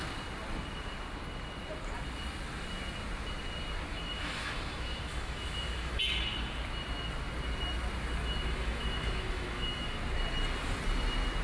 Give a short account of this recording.
Walking on the road （ Linsen N. Rd.）, Traffic Sound, Binaural recordings, Zoom H4n + Soundman OKM II